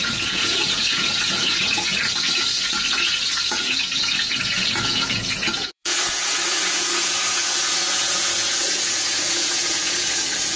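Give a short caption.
Cooking sounds in three short cuts. First a ladle is stirred in a large aluminium pot over a steady hiss.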